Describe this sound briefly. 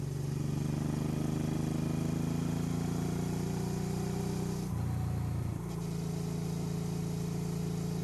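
Motorcycle engine running at speed, heard onboard with wind rush on the microphone.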